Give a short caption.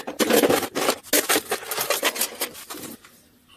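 Copper motor windings and stripped copper wire tipped out of a plastic tote onto a platform scale.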